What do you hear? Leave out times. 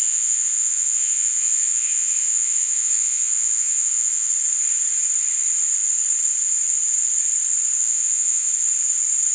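Insects in a summer forest singing in one steady, unbroken high-pitched drone.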